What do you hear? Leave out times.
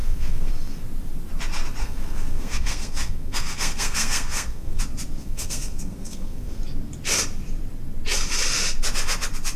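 A young woman crying: shaky sobbing breaths, sniffles and gasps in uneven bursts.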